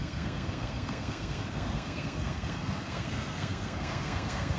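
Freight train of multilevel autorack cars rolling past close by: a steady noise of steel wheels running on the rails.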